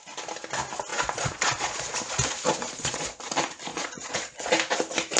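Plastic packaging crinkling and rustling as a rolled diamond painting canvas and its bags of drills are unwrapped and handled, with many small irregular clicks and taps.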